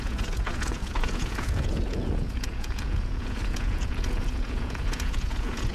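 Mountain bike rolling fast down rocky dirt singletrack: tyres crunching over loose stones, with frequent sharp clicks and knocks from the stones and the bike, over a heavy low rumble of wind on the camera microphone.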